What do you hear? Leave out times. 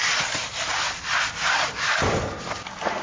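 Microfibre towel rubbing over the plastic door sill and scuff plate of a Hyundai Santa Fe, wiping off interior cleaner in quick, uneven strokes.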